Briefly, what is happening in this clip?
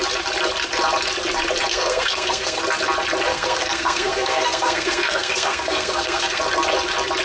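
Water pouring steadily from the spouts of wash-house fountains into water-filled stone basins, a continuous splashing with no pause or change.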